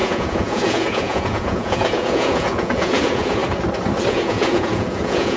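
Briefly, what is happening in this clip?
Southern Pacific 4449, a GS-4 4-8-4 steam locomotive, sounding its steam whistle in three long blasts as it bears down.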